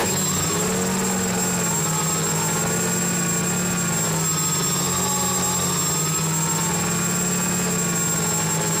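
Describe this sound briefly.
The four Turnigy D2830 1000KV brushless motors and propellers of an X550 quadcopter hum steadily in low flight, heard close from a camera on the frame. Their pitch wavers up and down as the flight controller keeps adjusting the throttle.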